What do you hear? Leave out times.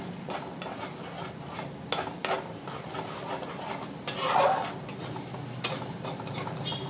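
A metal spatula stirring a thick cashew paste gravy in a metal kadai, scraping the bottom and clinking against the pan in irregular strokes to keep the paste from sticking.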